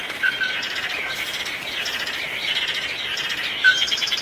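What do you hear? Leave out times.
Blue manakins calling during their dance display: a steady chorus of overlapping chattering calls.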